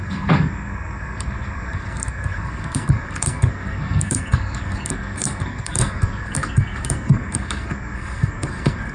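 Irregular light taps and clicks of fingertips pressing and working a cling rubber stamp down onto a sheet of paper on a hard desktop, to print with it. The taps come in a scattered run from about two and a half seconds in.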